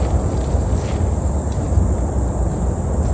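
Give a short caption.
Insects chirring steadily in summer grass, a continuous high-pitched hiss-like drone, over a low steady rumble, with a few faint light clicks.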